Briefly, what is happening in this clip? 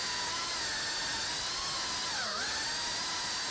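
FPV racing quadcopter's brushless motors and propellers whining, the pitch swinging up and down with the throttle and dipping sharply a few times, heard from the camera on board.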